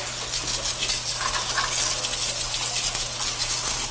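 Water jet from a hose spray nozzle hissing and pattering as it washes debris off a high-head effluent pump inside a plastic septic tank riser.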